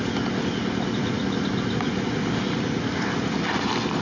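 Steady low rumble of distant engine noise, with a brief rustle and crackle of dry leaves near the end as a baby macaque scrambles over the ground.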